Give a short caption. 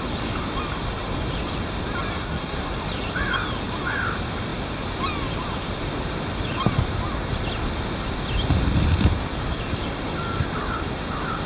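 Birds calling now and then, short high calls scattered over a steady background hiss.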